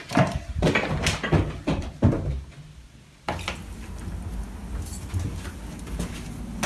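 A door's knob and latch turned and clicked as the door is opened: a quick run of clicks and knocks over about three seconds. After a short lull, a steady low background noise with a few light knocks and one louder thump near the end.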